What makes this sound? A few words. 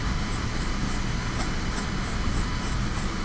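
pencil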